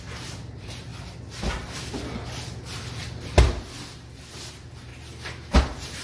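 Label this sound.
punching bag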